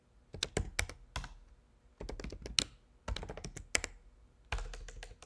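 Typing on a computer keyboard: short quick runs of keystroke clicks separated by brief pauses.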